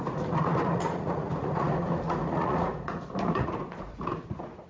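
A Trunki ride-on suitcase, a hard plastic case on small plastic wheels, pulled along by its strap, rolling and rattling over a wooden floor with scattered knocks. The sound grows fainter near the end as the case reaches a rug.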